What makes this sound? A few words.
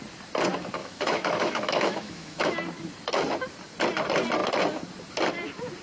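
bamboo poles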